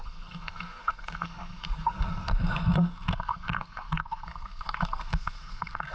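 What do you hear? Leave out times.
Sea water lapping, sloshing and splashing against a GoPro action camera held at the surface by a swimmer, with irregular splashes and gurgling as the lens dips in and out of the water.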